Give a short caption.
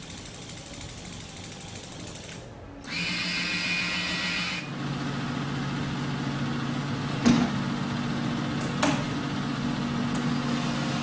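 Small electric motors of a tabletop model factory running with a steady low hum that stops and restarts several times.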